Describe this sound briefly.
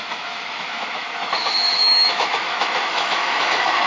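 Old diesel railcar passing.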